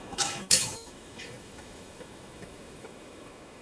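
Two short clicks in the first second, the second trailing off briefly, then near silence with faint background hiss.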